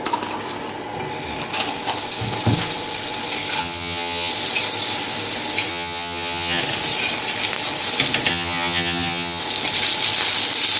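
Butter sizzling and frying on a hot flat griddle (tawa) around a stuffed pav bun, with a light knock about two and a half seconds in.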